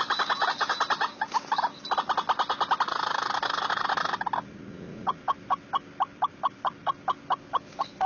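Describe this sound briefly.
White-breasted waterhen calling.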